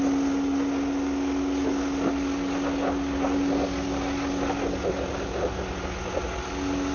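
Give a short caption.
Pressure washer running: a steady motor hum under the hiss of the water jet hitting a car's floor carpet.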